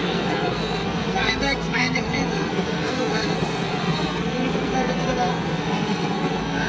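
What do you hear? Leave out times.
Diesel engine of a JCB 3DX backhoe loader running steadily as the machine drives through mud with its front bucket down.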